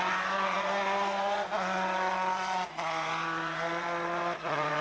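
Formula 3 race car's four-cylinder engine running at high revs as it drives past. The note breaks off briefly three times, nearly two seconds in, about three seconds in and near the end, each time coming back at a lower pitch: upshifts.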